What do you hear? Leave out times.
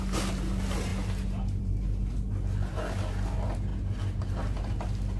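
Plastic cleaning cover and drain hose rustling and scraping as hands work around a split-type AC indoor unit, over a steady low electrical hum.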